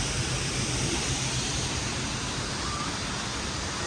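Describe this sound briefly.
Steady city street noise: traffic on a busy boulevard with faint voices of passers-by.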